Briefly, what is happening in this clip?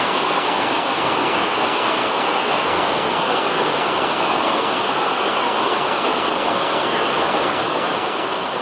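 Lower Falls of the Yellowstone River: a steady, loud rush of falling water.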